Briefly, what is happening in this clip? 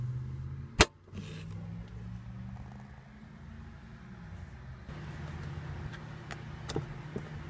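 Low steady hum inside a car's cabin.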